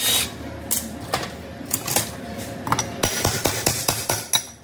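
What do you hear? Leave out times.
Metal parts and hand tools being handled, clinking and knocking at irregular intervals.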